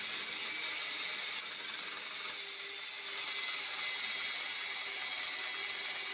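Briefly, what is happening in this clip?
Cordless drill boring into glazed ceramic wall tile: a steady, high-pitched grinding whine that runs on without a break as the bit cuts through the tile.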